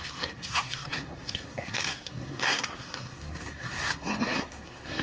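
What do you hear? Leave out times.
Close-miked crunching and chewing of a frozen ice slab: a dense run of sharp cracks and crackles as the ice is bitten and crushed between the teeth.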